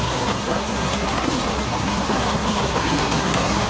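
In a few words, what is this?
rain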